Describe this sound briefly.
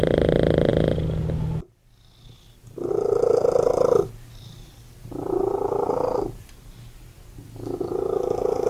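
Domestic cat purring close to the microphone.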